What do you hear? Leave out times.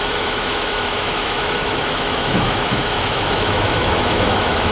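Subaru Legacy 2.0i's EJ20 2.0-litre flat-four engine running at raised revs.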